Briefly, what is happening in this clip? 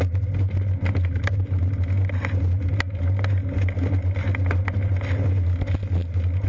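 Steady low rumble of wind buffeting and road vibration picked up by a seat-post-mounted GoPro camera on a moving bicycle.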